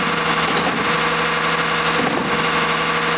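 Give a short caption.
A machine running with a steady, unchanging hum, with a few faint knocks of a hand tool on metal.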